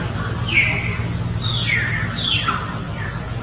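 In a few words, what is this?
animal calls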